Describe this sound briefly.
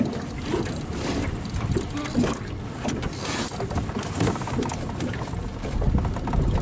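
Wind buffeting the microphone and lake water slapping against an aluminium boat.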